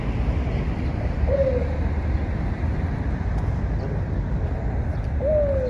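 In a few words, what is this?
dove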